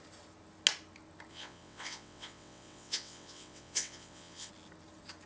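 Small plastic clips and fittings of a camera strap mount being handled: a scattered series of short, sharp clicks, about eight in all, with soft rubbing between them.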